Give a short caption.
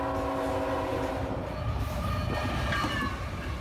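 Electric passenger trains at stations.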